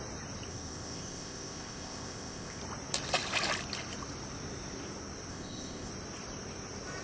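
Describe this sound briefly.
Steady, high-pitched drone of insects calling in the summer air.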